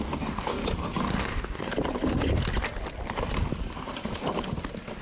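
Mountain bike rolling down a steep, loamy dirt trail: tyres rumbling over dirt and roots, with irregular knocks and rattles from the bike, most intense about two seconds in.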